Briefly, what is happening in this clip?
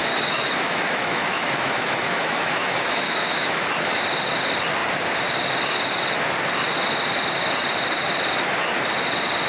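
Steady heavy rain, a dense even hiss.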